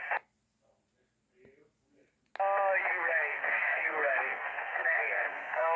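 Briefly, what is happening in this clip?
Ham radio transceiver speaker.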